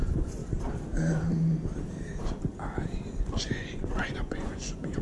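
Footsteps walking along a carpeted hallway, with quiet, indistinct voice sounds too faint to make out as words.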